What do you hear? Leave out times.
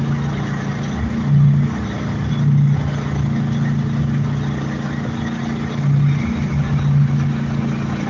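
Engine on a bowfishing boat running steadily: a continuous low hum with a slight throb.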